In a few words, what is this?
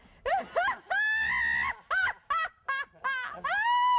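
laughter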